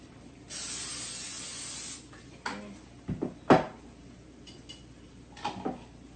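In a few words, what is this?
cooking spray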